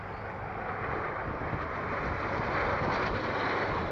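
Formation of display aircraft flying past, a rushing engine noise that builds to its loudest about three seconds in and then eases off.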